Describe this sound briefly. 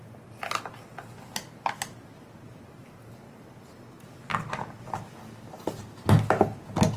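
Kitchen handling sounds: scattered light clinks and knocks of dishes and utensils.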